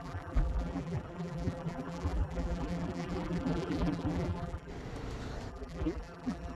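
Motorcycle engine running while riding, with wind buffeting the microphone. It grows louder through the middle and drops suddenly about four and a half seconds in.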